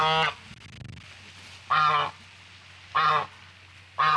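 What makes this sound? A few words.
goose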